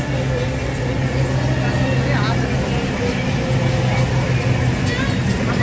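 Coach bus engine running with a steady low drone as the bus moves slowly past, with people's voices in the background.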